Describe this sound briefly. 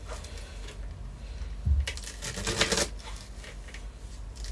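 Kitchen knife shredding green beans into thin strips on a plastic chopping board: irregular crisp cuts that tap the board, some in quick pairs.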